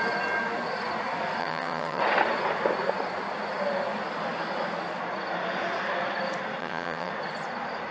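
VIA Rail passenger train running past on the tracks, its rail and wheel noise fading as it moves away, with a level-crossing bell ringing in an even rhythm. A single knock about two seconds in.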